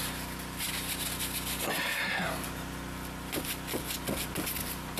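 Paper towel rubbing oil around the inside of a cast iron frying pan. There is a longer, louder rub about one and a half seconds in, then a run of quick small scrapes and clicks in the second half, over a faint steady hum.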